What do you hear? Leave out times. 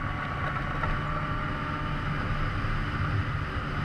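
An engine running steadily.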